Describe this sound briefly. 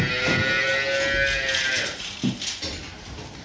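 Holstein cattle mooing: two long moos.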